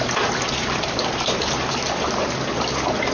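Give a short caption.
Water leaking into a room and dripping, with many quick drips and patters.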